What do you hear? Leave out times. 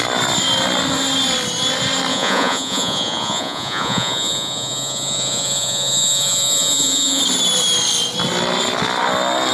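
Align T-Rex 700 electric RC helicopter in aerobatic flight: a steady high motor whine over buzzing, whooshing rotor-blade noise that swells and sweeps as it manoeuvres. The VBar governor holds the rotor head near 1850 rpm, so the whine only wavers slightly.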